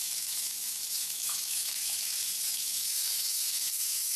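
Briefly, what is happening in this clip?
Kingfish steak sizzling in olive oil on a ridged grill pan.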